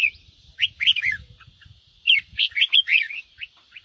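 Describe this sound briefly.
Red-whiskered bulbul giving fast, harsh chattering scold calls ('ché'), in bursts of short sharp notes with brief pauses. These are the agitated calls played to fire up captive bulbuls.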